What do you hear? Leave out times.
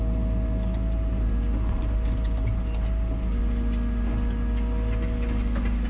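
Liebherr 914 Compact wheeled excavator heard from inside the cab.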